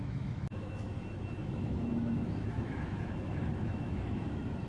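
Steady low background rumble, with a brief dropout just under a second in.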